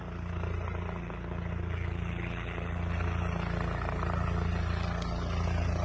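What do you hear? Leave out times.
Light helicopter coming in to land.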